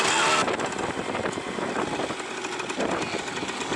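Moped engine running, with its pitch briefly rising and falling in the first second.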